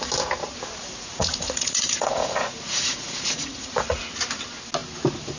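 Metal parts of a dismantled Robinair two-stage vacuum pump clinking and knocking as they are handled: a scattered run of sharp clicks, with a brief scraping sound about two seconds in.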